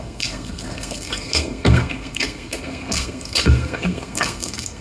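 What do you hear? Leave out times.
Close-up mouth sounds of eating chicken and rice by hand: wet chewing and lip smacks in an irregular run of short clicks, with soft squelches of fingers in the rice.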